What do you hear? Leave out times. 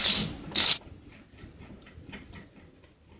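Hand tools and metal parts of a chainsaw being taken apart: irregular bursts of clicking, rattling and scraping as screws are undone and covers and small parts are worked loose and set down on a wooden bench.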